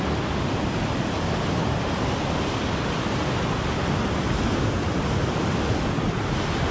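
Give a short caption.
Sea surf breaking and washing over rocks in a steady rush.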